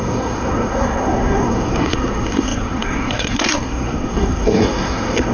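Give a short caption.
Plastic tackle box being handled.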